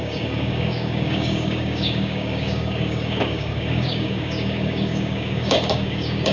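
Lovol FR18E2-U mini excavator's diesel engine running at a steady idle while the dozer blade is raised, with a few sharp knocks from the machine near the end.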